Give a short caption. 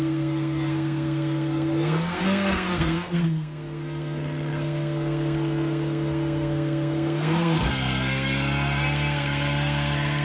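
Off-road 4x4's engine running at steady raised revs.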